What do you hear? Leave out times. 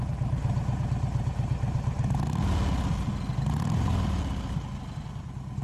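Harley-Davidson Switchback's Twin Cam 103 V-twin engine idling with a steady low beat.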